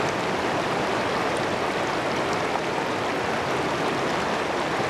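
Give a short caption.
Shallow river rapids rushing over rocks close to the microphone: a steady, even rush of running water.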